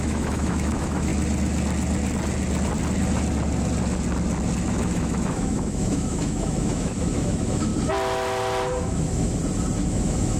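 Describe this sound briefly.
Class M2c diesel-electric locomotive running along the line, a steady engine drone over the rattle of wheels on the rails.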